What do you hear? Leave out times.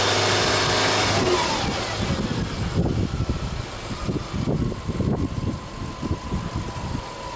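Subaru Legacy 2.5i's EJ25 flat-four engine idling.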